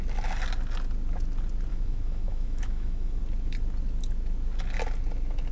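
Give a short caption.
Close mouth sounds of someone sipping and tasting an iced coffee: a handful of short wet clicks and smacks scattered through, over a steady low hum.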